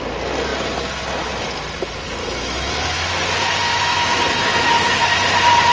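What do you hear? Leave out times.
Pinzgauer all-terrain truck's engine working as the truck climbs through deep snow, getting louder as it draws near, with a steady high whine.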